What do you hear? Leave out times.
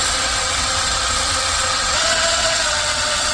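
Ryobi cordless drill running steadily as it stirs liquid plastisol for soft-plastic baits.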